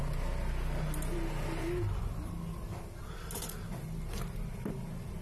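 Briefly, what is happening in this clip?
Small metallic clicks and taps of steel tweezers against a smartphone's metal board shield and frame, scattered and irregular.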